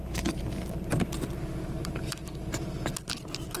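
Scattered clicks and knocks of a handheld camera being moved and set in place inside a car, heard over the car's low, steady engine hum.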